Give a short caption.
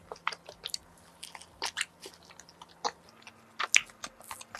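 Close-miked mouth sounds of biting into and chewing a soft matcha-chocolate cream-filled chapssaltteok: many short wet clicks and smacks.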